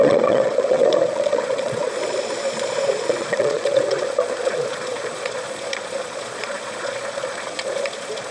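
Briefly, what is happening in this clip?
Underwater sound of a scuba diver's breathing.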